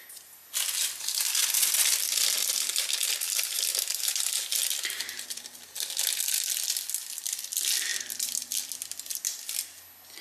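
Thin plastic protective film being peeled off small round aluminum sublimation blanks, crinkling and crackling. It comes in two long bouts with a short pause about halfway through.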